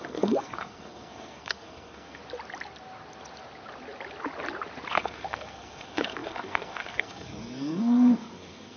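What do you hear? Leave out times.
Kayak paddle strokes splashing and dripping in the river at irregular intervals.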